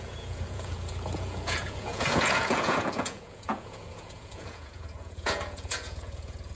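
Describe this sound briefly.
Ford 8N tractor's four-cylinder flathead engine running at a low, steady idle.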